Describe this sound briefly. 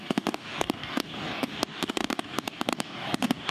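Aerial fireworks shells bursting.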